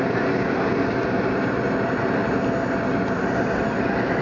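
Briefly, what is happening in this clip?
Cabin noise inside a McDonnell Douglas MD-88 airliner rolling along the runway: a steady rumble and rush of its rear-mounted jet engines, with a steady whine held throughout and no change in level.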